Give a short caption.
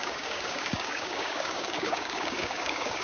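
Shallow river running over rocks and stones: a steady rushing of water.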